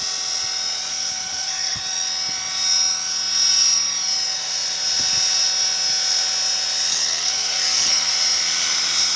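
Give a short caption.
Blade 550 X electric RC helicopter: its motor whine and rotor noise grow louder as it flies in close.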